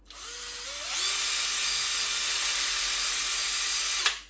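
Cordless drill widening a pilot hole in a plastic bottle. The motor spins up with a short rising whine, runs steadily while cutting for about three seconds, and stops suddenly near the end.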